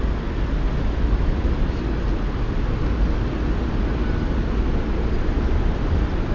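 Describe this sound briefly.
Steady low rumble of riding noise and wind on a camera mounted on a moving bicycle.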